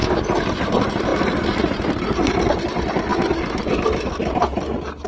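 Small motorbike engine running with a fast, even putter, dying away near the end.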